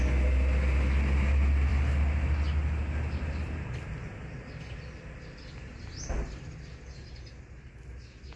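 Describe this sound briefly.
Birds chirping faintly in an outdoor garden background.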